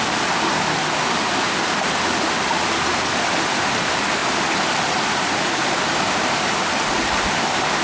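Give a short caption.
A stream rushing steadily, an even hiss of running water that stays at one level throughout.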